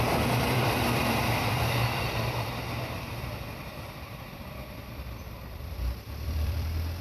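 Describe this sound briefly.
Seibu electric commuter train passing over a level crossing.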